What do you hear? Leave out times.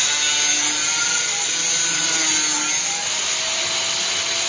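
A handheld angle grinder with an abrasive cut-off disc cutting a metal plate. It gives a loud, harsh grinding hiss, and its motor whine dips and recovers over and over as the disc bites into the metal.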